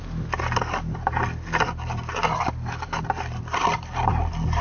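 Moose scapula call raked through spruce branches, giving a run of irregular scrapes and cracks of brush. It mimics a bull moose thrashing brush with his antlers, a challenge meant to draw a rutting bull out.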